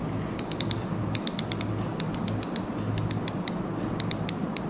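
Shimano Stradic SW4000HG spinning reel clicking as it is worked by hand: about five short runs of sharp, quick clicks, a few clicks each.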